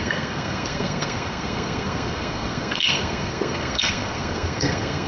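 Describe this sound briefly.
Close-up mukbang eating sounds.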